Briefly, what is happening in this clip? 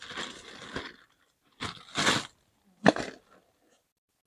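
Rustling and crinkling in four short bursts, as someone rummages through bags of camping gear looking for a spoon.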